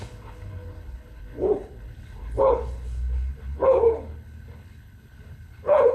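A dog barking, four short barks about a second or two apart, the last one the loudest and longest.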